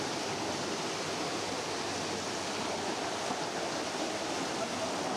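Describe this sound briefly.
Steady rushing noise of an indoor swimming pool hall: churning water and swimmers' splashing echoing off the tiled hall, even throughout.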